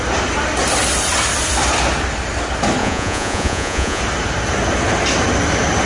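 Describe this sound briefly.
Automatic concrete-brick cuber running, with a steady mechanical din and occasional metallic clanks as its gantry stacks blocks.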